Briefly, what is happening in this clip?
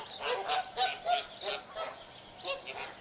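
A flock of flamingos honking, with many goose-like calls overlapping.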